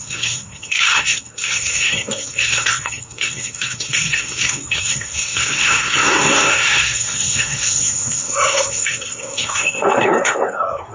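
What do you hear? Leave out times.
Water from a garden hose splashing and running as a small monkey is rinsed over a bucket onto a wet concrete floor. It is irregular splashing and pouring.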